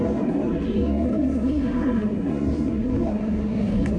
Viña del Mar, Valparaíso, Chile - Tsonami sound performance at laguna Sausalito
Viña del Mar, laguna Sausalito, sound performance for 16 instruments on pedal boats, by Carrera de Música UV and Tsonami artists
(Sony PCM D50, DPA4060)
6 December 2015, 19:30